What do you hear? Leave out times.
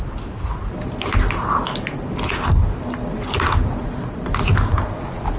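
A silicone spatula stirring rolled oats, yogurt and chopped strawberries in a glass measuring jug: irregular wet squelching and crunching with light scrapes and taps against the glass.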